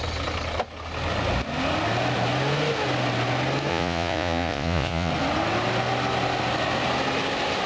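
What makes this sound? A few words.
car engine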